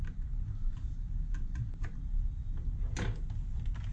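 A hand screwdriver turns small screws into a plastic blaster shell and guide rail, making light scattered ticks and clicks. There is one louder knock about three seconds in, over a steady low hum.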